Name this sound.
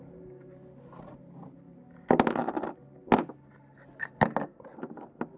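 plastic toy parts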